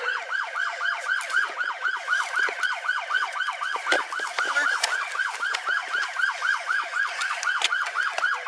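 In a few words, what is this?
siren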